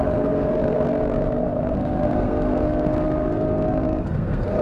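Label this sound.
car engine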